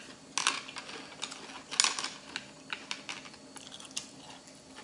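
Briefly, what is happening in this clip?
Close-miked chewing of a mouthful of sushi roll.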